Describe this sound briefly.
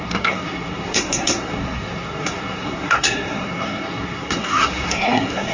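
A metal spoon clinking and scraping against an opened tin can and a cooking pot as canned minestrone soup is scooped into the stew and stirred in.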